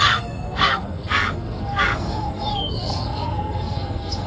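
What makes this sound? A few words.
siren, crow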